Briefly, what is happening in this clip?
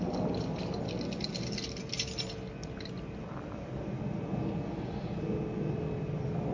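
Steady low outdoor rumble.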